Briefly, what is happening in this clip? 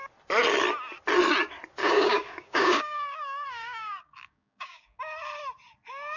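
Infant macaque crying.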